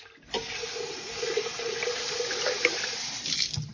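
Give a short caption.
Kitchen faucet running into a heavy glass blender jar, the water splashing and pouring out into the sink as the jar is rinsed.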